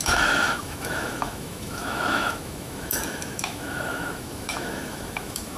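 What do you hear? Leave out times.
Plastic chopsticks stirring wet ramen noodles in a ceramic soup mug, clicking and scraping against its sides.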